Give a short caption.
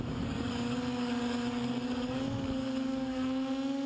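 Motor and propeller of a radio-controlled FPV model aircraft, heard from its onboard camera: a steady drone whose pitch wavers slightly with throttle.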